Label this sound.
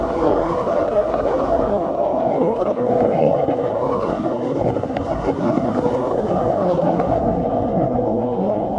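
skateboard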